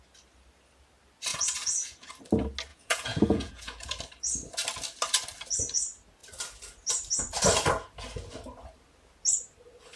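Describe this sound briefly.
Kittens at play.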